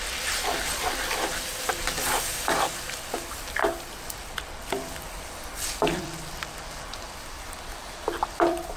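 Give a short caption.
Wooden spatula stirring a simmering coconut-milk sauce in a cast-iron skillet, with a steady low sizzle and several sharp knocks of the spatula against the pan.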